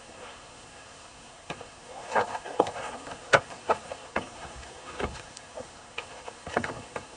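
Irregular light clicks and taps of a flat tool prying at the plastic push-in tabs that hold a car's trunk trim panel. They start about one and a half seconds in.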